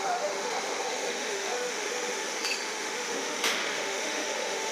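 Steady whirring noise of running machinery in a shoe-sole moulding workshop, with a fainter click a little past halfway and one sharp knock about three and a half seconds in.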